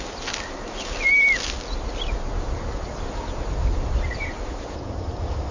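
Outdoor ambience: a low steady rumble under a faint hiss, with a few short bird chirps. The clearest chirp rises and falls about a second in, and fainter ones follow later.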